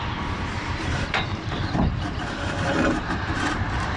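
Two sharp knocks, a little over half a second apart, with rubbing and handling noise of plastic and metal parts as a replacement A/C condenser is worked into its seat behind the radiator core support.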